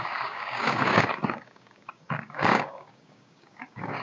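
White tissue paper rustling and crinkling as it is pulled apart and lifted out of a box. It runs for about a second and a half, comes again in a short burst a little past halfway, then stops.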